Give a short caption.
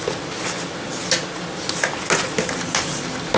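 A cardboard product box handled and turned over on a tabletop.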